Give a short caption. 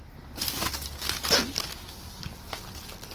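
Paper mailers and cardboard shipping boxes being handled over a plastic mail tray: crinkling rustles.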